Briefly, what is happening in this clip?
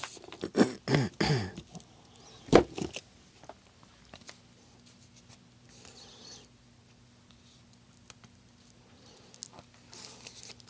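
Plastic bags crinkling as they are gathered up by hand.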